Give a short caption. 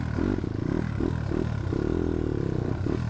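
Dirt bike engine running, its pitch shifting with the throttle.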